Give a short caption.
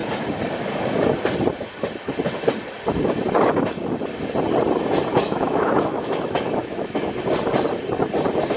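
Passenger train coaches running along the rails, heard from aboard: a steady rush of wheels on track with irregular clickety-clack of rail joints.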